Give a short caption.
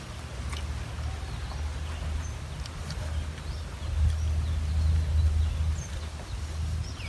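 Outdoor ambience.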